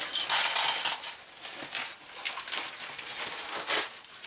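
Crumpled packing paper rustling and crackling as a small part wrapped in it is pulled out of a cardboard box and unwrapped by hand, loudest during the first second and again briefly near the end.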